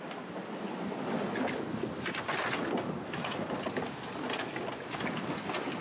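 Wind buffeting the microphone over the rush of water along a sailboat's hull while under sail in rough seas, with many short crackles and knocks scattered through it.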